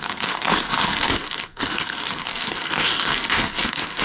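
Plastic poly mailer bag crinkling and crackling irregularly as it is cut open with scissors and pulled apart by hand, with a brief lull just under two seconds in.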